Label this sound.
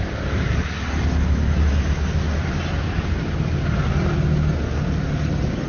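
road traffic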